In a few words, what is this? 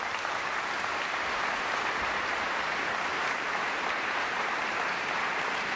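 applause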